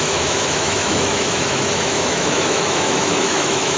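High-pressure washer spraying a steady jet of water, rinsing foam off a motorcycle: an even, continuous hiss of spray.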